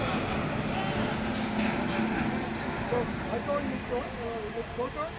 Soundscapes > Urban
Tagebau Welzow-Süd
In a barren land, an excavator rumbles and roars with its mechanical feast.
Field-recordinig, Hum